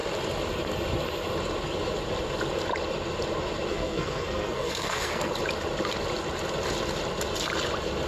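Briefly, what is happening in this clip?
A net bag dipped and swished in shallow pond water, with small splashes and sloshes.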